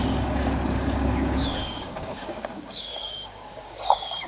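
Birds calling in the bush: a whistle that falls in pitch, repeated about once a second, with short trilled notes between. A low steady hum cuts off about one and a half seconds in, and a single sharp click comes about three and a half seconds in.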